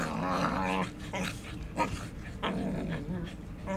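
English Cocker Spaniels growling as they play-fight, in drawn-out low growls, one at the start and another about three seconds in. About two seconds in there is one short, sharp sound.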